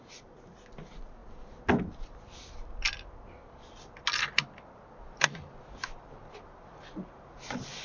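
Handling noises: a dull thump about two seconds in as the binoculars are set down on the cardboard-covered board, then scattered clicks, knocks and rustling as the shooter settles in behind the bolt-action rifle. No shot is fired.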